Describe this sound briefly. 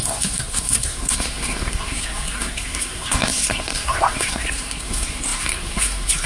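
Typing on a Perixx PeriBoard-328 mechanical keyboard with Kailh Brown tactile switches.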